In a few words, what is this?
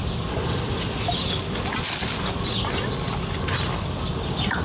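footsteps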